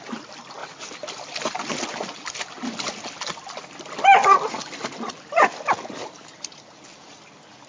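A dog splashing and wading in a shallow stream, with water trickling and slapping. About four seconds in it gives a loud, high squeaky whine, then two shorter squeaks a second or so later.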